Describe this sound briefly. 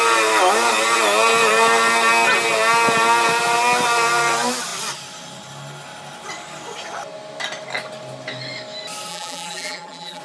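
Woodworking tools working wood.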